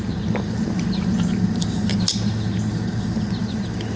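A sharp metallic click about halfway through and a smaller one near the end: the blades of a Case trapper slipjoint pocketknife snapping open against the backspring. A faint steady hum and faint chirps sit underneath.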